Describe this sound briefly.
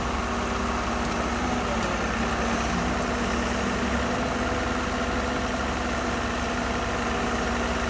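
Diesel engine of a Hyundai Robex 1300W wheeled excavator running steadily as it works.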